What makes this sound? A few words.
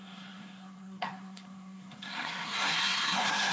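cordless drill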